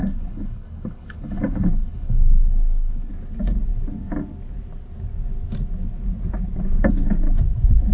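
Low wind rumble on the microphone aboard a small fishing boat, with scattered light knocks and clicks of tackle being handled on deck; the rumble grows louder over the last couple of seconds.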